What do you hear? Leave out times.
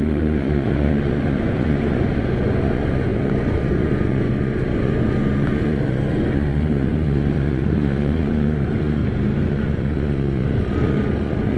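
Can-Am Outlander XMR 570 ATV's V-twin engine running steadily under throttle while riding.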